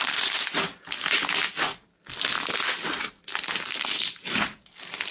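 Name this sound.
slime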